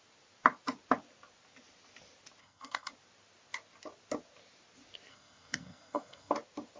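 Irregular light clicks and taps, about a dozen, from tools and small parts being handled on the steel case of a GU multipoint lock during reassembly.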